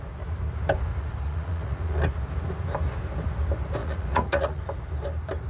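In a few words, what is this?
hand tool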